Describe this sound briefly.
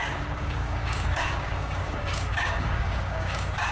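Running machinery.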